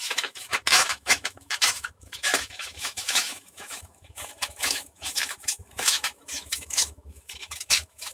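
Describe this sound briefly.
Bubble wrap and plastic packaging crinkling and rustling in dense, irregular crackles as it is cut open and pulled apart by hand.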